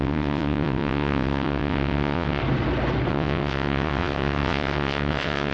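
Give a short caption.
Aircraft flying overhead.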